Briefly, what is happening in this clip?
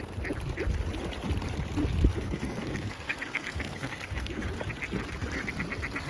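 Mallard ducks quacking among a feeding flock of swans and ducks.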